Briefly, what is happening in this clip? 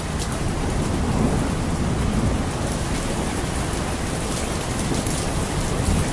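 Steady rain.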